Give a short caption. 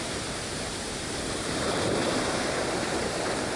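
Ocean surf washing up a sandy beach, with wind on the microphone.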